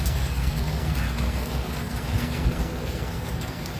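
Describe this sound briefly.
Steady rain falling, a soft even hiss, over a low rumble.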